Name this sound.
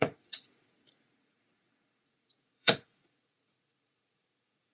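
dart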